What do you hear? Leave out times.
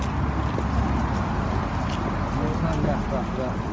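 Indistinct chatter of people gathering outdoors, with a steady low rumble and the rustle and clicks of a handheld microphone being carried along.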